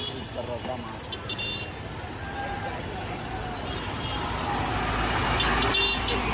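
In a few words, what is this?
traffic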